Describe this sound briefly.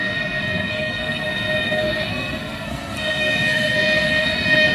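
Diesel locomotive horn.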